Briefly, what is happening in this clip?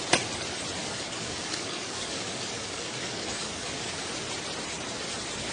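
Steady rush of a small waterfall and stream.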